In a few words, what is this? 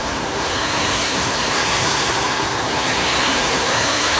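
traffic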